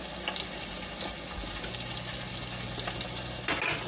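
A pork chop searing in oil in a stainless steel pan, a steady quiet sizzle. Just before the end come two sharp clatters as a utensil is handled at the pan.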